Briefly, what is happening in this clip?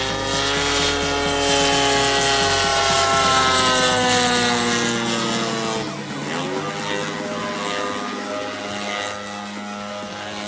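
DLE 60cc twin-cylinder two-stroke petrol engine and propeller of an RC Extra 330 aerobatic plane in flight.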